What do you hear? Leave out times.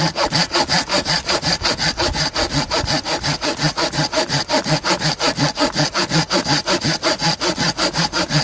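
Hand saw cutting through a barked wooden pole with rapid, steady back-and-forth strokes.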